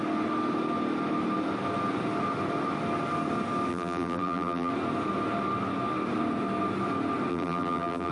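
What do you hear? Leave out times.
SNCF BB7200 electric locomotive pulling its coaches out of an underground station: a steady electric whine over the rumble of the coaches' wheels on the rails.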